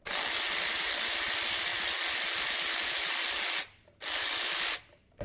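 Cordless electric ratchet spinning out transmission oil pan bolts. It runs steadily for about three and a half seconds, stops, then gives a short second burst; quieter handling clatter follows near the end.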